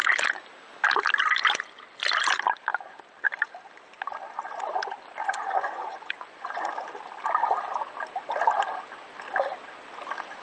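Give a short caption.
Water gurgling and sloshing, picked up by an underwater camera, over a faint steady hiss.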